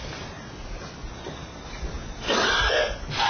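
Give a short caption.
A person coughing.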